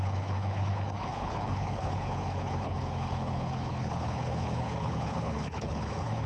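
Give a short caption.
Underbody road noise from a Nissan driving at about 40–50 km/h.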